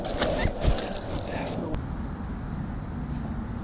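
A small fish being let go over the side of a boat: a couple of short knocks and a brief splash in the first second, then low, steady wind and water noise.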